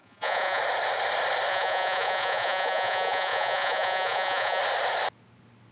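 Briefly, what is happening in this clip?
TV static.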